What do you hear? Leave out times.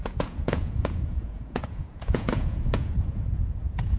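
Japanese star mine firework barrage: aerial shells bursting in rapid succession.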